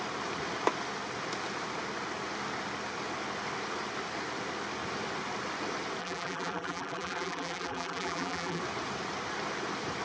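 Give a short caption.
Steady rush of water and wind heard from aboard a slowly cruising canal boat, with a faint low hum beneath.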